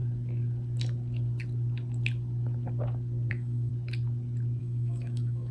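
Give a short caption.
Someone chewing crunchy bacon-flavoured pretzel sticks: a scatter of small, crisp crunches over a steady low hum.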